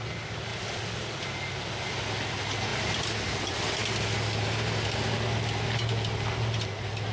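Pickup truck engine running steadily as the truck drives over a sandy dirt track, with knocks and rattles most thickly around the middle. The sound builds to its loudest about halfway through and then eases off.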